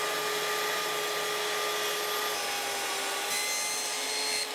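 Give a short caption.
Festool TS55 plunge track saw with its 48-tooth fine-tooth blade ripping 44 mm thick ash along the grain.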